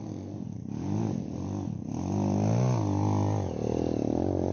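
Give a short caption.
Motorcycle engine revving hard as it climbs a steep dirt trail, its pitch rising and falling with the throttle.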